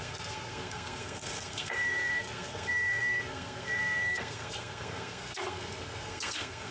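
A kitchen appliance beeps three times, each beep about half a second long and about a second apart, the signal that a cycle or timer has finished. A few sharp clatters follow near the end, over a steady low hum.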